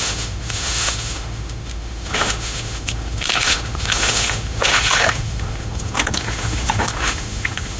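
Hands squelching and sloshing through wet mud and shallow water, in short irregular bursts.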